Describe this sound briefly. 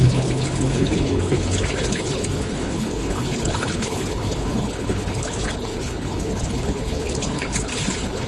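Panasonic NA-FD10X1HRM top-load washer in its final rinse. The pulsator churns the clothes through the water, which sloshes and swishes, with a steady trickle and splash of water pouring into the tub.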